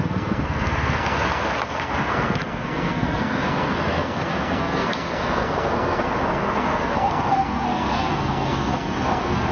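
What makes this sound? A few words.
car traffic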